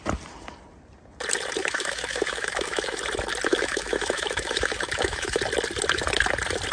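A few footsteps on a dirt trail, then, about one and a half seconds in, a small stream of water trickling steadily between mossy rocks into a shallow pool, heard close up.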